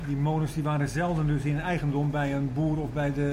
Molenaar Kees vertelt over de poldermolen vroeger